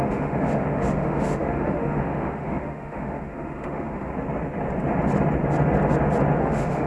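Gas grill burners running with a steady low rushing hiss under a tri-tip searing on the grates, with scattered faint crackles and pops from the sizzling meat.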